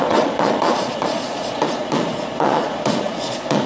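Stylus writing on an interactive touchscreen display: a string of irregular short taps and scratchy strokes as a word is handwritten.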